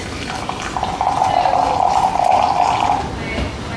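Hot water poured in a thin stream from a gooseneck kettle into a glass measuring cup: a faint trickling pour with a steady ringing note through the middle, easing off before the end.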